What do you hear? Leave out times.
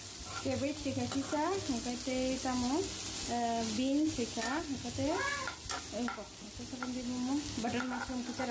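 Chicken and shredded cabbage stir-fried in a nonstick frying pan: hot oil sizzling under the repeated scrapes and taps of a steel spatula turning the food.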